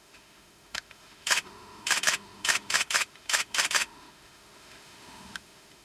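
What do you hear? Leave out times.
Shutter of a single-lens reflex camera with a telephoto lens firing: a few scattered clicks.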